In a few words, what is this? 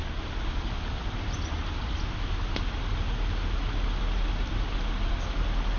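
stream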